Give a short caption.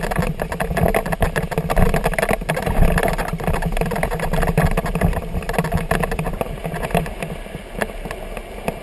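Kickbike being towed over bumpy leaf-covered grass, its wheels rumbling and its frame rattling and knocking over the uneven ground.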